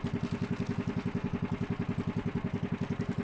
Sound effects > Vehicles
250814 174855 PH Bangka
Bangka (take 2). In the Philippines, Bangka is a small outrigger boat used by people for fishing Here, I’m travelling in one of these small boats with a young cute girl (7 years old) who’s sitting in front of me and laughing some times when the waves splash on the boat, while her father is driving on the back. Please note that I pointed the recorder to the right outrigger of the bangka, so that one can hear the water on it, while the little girl on the front faces to the left microphone, and her father and the motor of the boat face to the right mic. At the end of the recording (#3:58), as we’re approaching the shore, the man turns off the engine and says in Tagalog language : ‘’There are big waves over there.’’. Recorded in August 2025 with a Zoom H5studio (built-in XY microphones). Fade in/out applied in Audacity.